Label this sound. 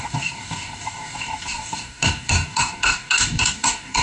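saucepan stirring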